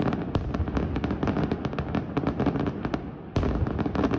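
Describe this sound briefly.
A fireworks display firing a dense, continuous barrage of bursts and crackles, with many overlapping booms and no real pause.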